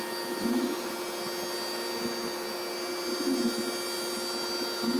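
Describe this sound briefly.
CAMaster Stinger I CNC router cutting plastic with a 3/8-inch end mill: the router motor runs at a steady pitch with dust collection running.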